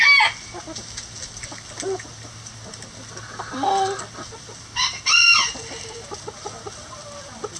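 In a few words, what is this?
chickens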